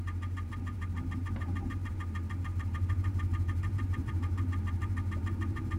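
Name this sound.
experimental music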